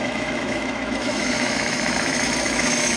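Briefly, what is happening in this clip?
Wood lathe running, with a bowl gouge cutting the spinning glued-up wood blank in a steady scraping hiss over the motor hum.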